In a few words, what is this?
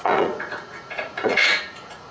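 bolts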